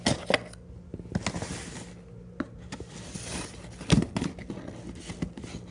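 Cardboard shipping box being opened: a blade slicing and tearing through the packing tape on the seam, with scraping and several sharp knocks as the box is handled.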